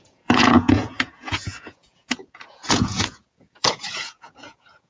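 Craft tools handled on a tabletop: a loud knock about half a second in, then a few softer knocks and a sharp click, as scissors are set down and a hand-held paper punch is picked up and a paper strip is fitted into it.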